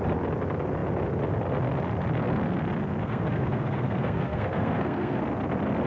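Steady roar of the Saturn IB rocket's eight kerosene and liquid-oxygen first-stage engines as it climbs after liftoff, with an irregular crackle through it, in dull old broadcast audio.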